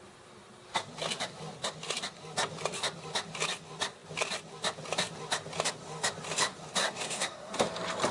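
HP Officejet R80 inkjet all-in-one running a copy job: a fast, even clicking of its feed and carriage mechanism, about five clicks a second, over a steady motor hum. It starts about half a second in and pauses briefly near the end.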